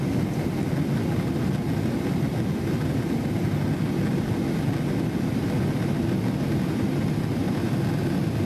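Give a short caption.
Boeing 777-300ER's GE90-115B turbofans and the rushing airflow, heard inside the cabin during the climb after take-off: a loud, steady, dense low rumble with a faint high whine above it.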